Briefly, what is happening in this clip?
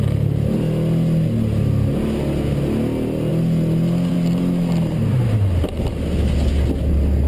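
Race car engine heard from inside the cabin, revving up and falling off again and again as the car is driven hard through the laps.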